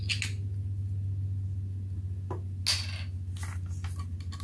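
Light clicks and rustles of plastic diamond-painting supplies being handled, the drill tray and small zip bags of resin drills, over a low steady hum. The loudest is a short scrape about three seconds in, and a cluster of small ticks follows near the end.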